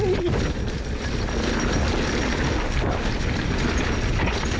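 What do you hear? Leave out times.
Mountain bike descending fast on a dirt singletrack: steady wind rush on the microphone and tyre noise on dirt, with constant irregular rattling and clatter from the bike over bumps.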